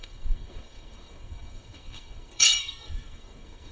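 A piece of steel clinks once with a short bright ring about two and a half seconds in, over a low rumble of handling noise.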